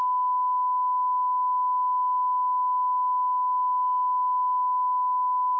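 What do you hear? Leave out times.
Steady 1 kHz line-up reference tone played with colour bars at the head of a broadcast tape, used to set audio levels.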